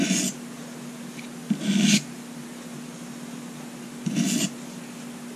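Three short, light scrapes of a Victorinox Tinker's small blade drawn across an oiled Norton fine India (aluminium oxide) stone, about two seconds apart: very light passes at the weight of the knife alone, shearing off the burr after sharpening.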